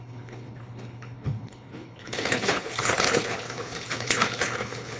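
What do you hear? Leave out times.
A person chewing Doritos 3D Crunch puffed corn chips.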